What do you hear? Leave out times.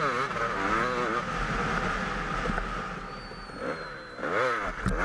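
KTM 250 EXC two-stroke enduro motorcycle engine, heard close up from on the bike, revving up and down as the throttle is worked through deep sand.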